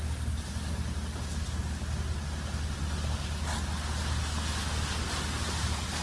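Wind buffeting the microphone as a steady low rumble, over the rush of sea water churning along the side of a moving lifeboat.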